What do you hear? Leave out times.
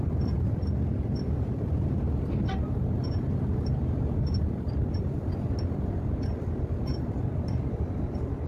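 A steady low engine rumble.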